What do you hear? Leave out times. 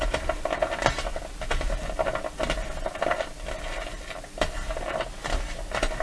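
Small pieces of polymer clay being stirred and tossed by fingertips on a glass work mat, giving many faint, irregular clicks and taps as the alcohol ink is mixed through them. A steady low hum runs underneath.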